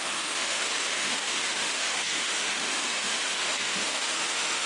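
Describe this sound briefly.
Cordless drill boring into the cave rock for a bolt anchor.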